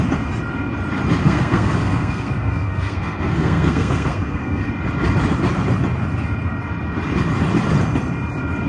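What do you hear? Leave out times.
Freight train of double-stack container well cars rolling past at speed.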